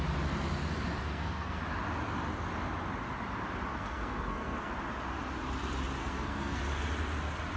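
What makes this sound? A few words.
truck step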